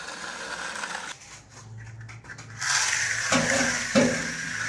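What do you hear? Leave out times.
Steel trowel scraping across a freshly applied granilite stone-chip wall coating as it is pressed and smoothed. The scraping comes in several long passes with short breaks between.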